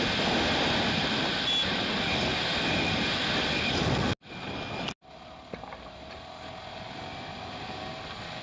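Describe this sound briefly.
Wind rushing over the camera microphone on a moving sport motorcycle, with the engine's note climbing again and again as it is revved through the gears.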